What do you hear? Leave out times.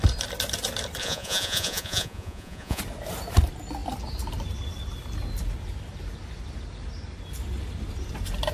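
Outdoor ambience of small birds chirping.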